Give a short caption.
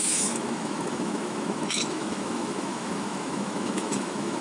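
A thin metal blade sawing and scraping across a plastic tube on a motor shaft, heard as stretches of rasping, hissy noise.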